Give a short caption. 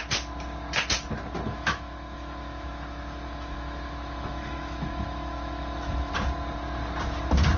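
Pneumatic nail gun firing into knotty pine wall boards.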